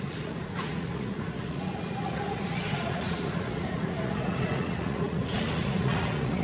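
Ice hockey play in an indoor rink: a steady low hum with faint scrapes and knocks of skates and sticks on the ice, and distant voices.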